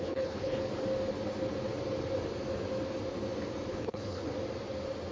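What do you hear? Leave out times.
Ryko Softgloss Maxx car wash machinery running with a steady drone and a constant hum, heard muffled from inside a vehicle's cab.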